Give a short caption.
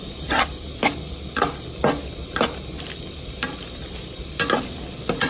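Metal spatula stirring shell-on snails in a wok, with sharp clacks of the spatula and shells against the pan over a steady frying sizzle.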